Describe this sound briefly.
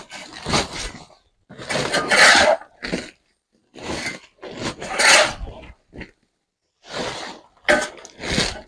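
A steel shovel scraping chicken manure and wood-shaving litter off a concrete floor and tipping it into a plastic sack.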